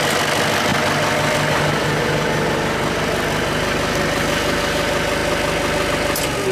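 Kubota M95S tractor's diesel engine idling steadily. Near the end it is switched off with a click and winds down, its pitch falling as it stops.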